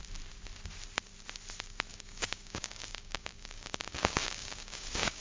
Vinyl - 45RPM - Start 2
Stylus placed on 45RPM record.